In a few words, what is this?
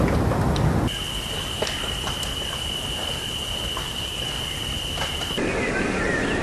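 water, birds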